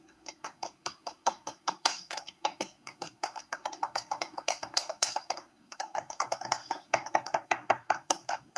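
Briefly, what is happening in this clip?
A spoon stirring a drink in a tall drinking glass, clinking quickly and repeatedly against the glass's sides.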